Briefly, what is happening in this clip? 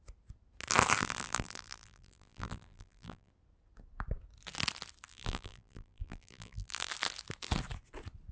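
A clay macaron being broken open, squeezed and pulled apart by hand, its crust cracking and tearing in repeated crackly bursts.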